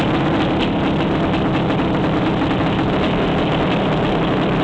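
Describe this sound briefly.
Dirt bike engine running loud and steady at low revs.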